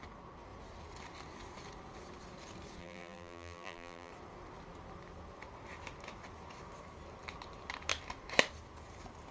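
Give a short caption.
A chocolate bar's cardboard sleeve and foil wrapper being opened by hand.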